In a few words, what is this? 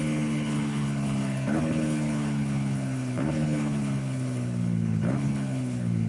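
motorcycle exhaust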